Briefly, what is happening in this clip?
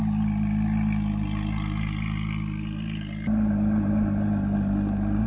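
Car engine idling steadily.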